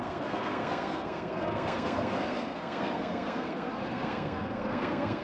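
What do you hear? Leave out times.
Boeing 737 MAX 8's CFM LEAP-1B turbofan engines on landing approach as the jet passes low overhead: loud, steady engine noise.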